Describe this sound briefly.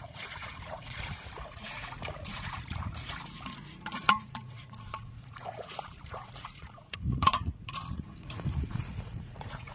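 Shallow ditch water trickling and splashing as a plastic bottle and a metal kettle are dipped in and filled.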